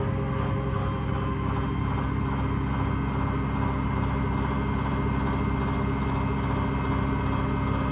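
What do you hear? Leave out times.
Ram 5500's Cummins 6.7-litre inline-six diesel running while its hydraulics power the IMT 3820 crane: a steady hum with a whine.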